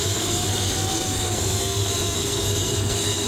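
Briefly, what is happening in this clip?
1996 Yamaha Phazer snowmobile's two-stroke twin engine running at trail speed, its pitch wavering with the throttle over a steady high hiss.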